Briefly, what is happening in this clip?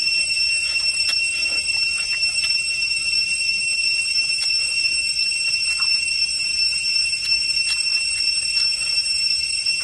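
Steady, loud, high-pitched drone of insects in the forest, unbroken throughout.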